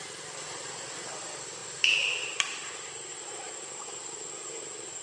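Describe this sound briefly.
Steady high-pitched drone of insects over outdoor ambience.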